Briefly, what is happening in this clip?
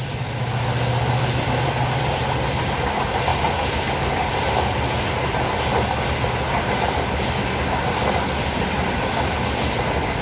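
WDP4B diesel locomotive with its EMD 16-cylinder two-stroke engine running past close by.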